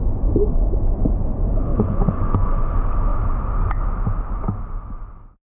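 Water sloshing and gurgling around a half-submerged camera: a loud low rumble with scattered small pops and clicks. It cuts off suddenly near the end.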